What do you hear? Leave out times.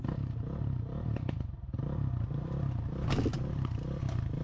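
Honda CR500 single-cylinder two-stroke dirt bike engine running under load on a rocky trail, revving up and down again and again, with frequent clattering knocks from the bike over rocks.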